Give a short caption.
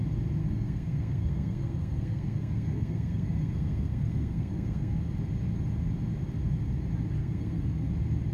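Steady low rumble of an airliner's cabin on the ground, the jet engines idling and the air conditioning heard from inside, with faint steady high tones over it.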